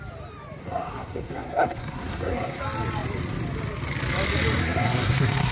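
Voices of people talking over a steady low rumble, with a broad rushing noise swelling from about four seconds in.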